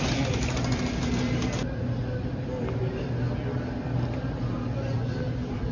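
Store background: a steady low hum with faint voices in the background. For the first two seconds there is rustling as the phone rubs against a fleece jacket.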